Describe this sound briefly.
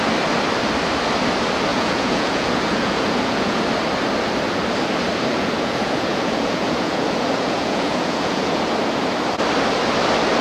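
Ocean surf breaking along a beach, a steady rushing wash of waves.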